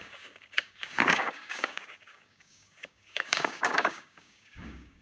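Glossy magazine pages being turned, rustling in two spells of quick swishes, about a second in and again about three and a half seconds in, with a soft low thump near the end.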